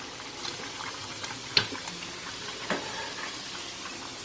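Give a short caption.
Breaded chicken pieces frying in a pan of oil: a steady sizzle, broken by a few sharp clicks and knocks.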